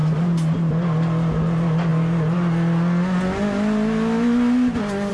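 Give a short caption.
Turbocharged 4B11 four-cylinder engine of a Mitsubishi Lancer Evolution X hill-climb race car, driven hard. The engine note climbs and falls again and again, with sharp breaks at gear changes and lift-offs several times.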